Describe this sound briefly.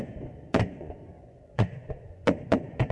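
Fireworks going off.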